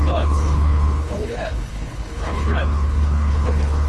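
Steady low hum of shop machinery and fans, with steady tones riding on it; it dips for about a second in the middle, and faint voices come through in the background.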